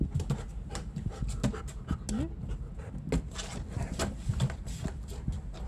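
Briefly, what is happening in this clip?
German Shepherd panting, with many sharp clicks of its claws on the hard floor as it walks about.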